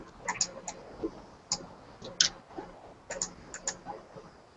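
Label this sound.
clicking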